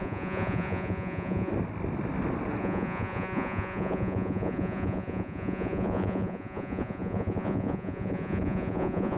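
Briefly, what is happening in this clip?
Cruiser motorcycle engine running at a steady road pace.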